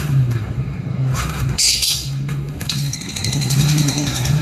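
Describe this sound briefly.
Young lovebirds flapping their wings inside a wire cage and giving repeated short, sharp calls while a hand reaches in to catch them. The cage rattles now and then, and a steady low hum runs underneath.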